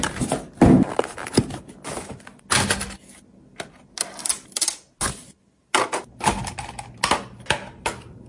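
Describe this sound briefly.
Hands handling a boxed plastic RC model truck and its packaging.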